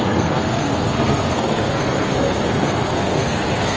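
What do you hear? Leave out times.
Heavy rain pouring onto a flooded street: a steady, loud rushing hiss of rain and water.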